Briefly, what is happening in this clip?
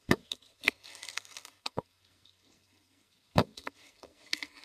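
Food being cut with a knife on a cutting board: irregular sharp knocks of the blade against the board.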